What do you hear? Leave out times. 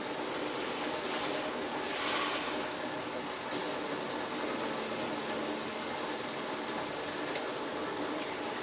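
Plastic ball chain making machine and its injection moulding machine running steadily, making a continuous mechanical noise that does not let up.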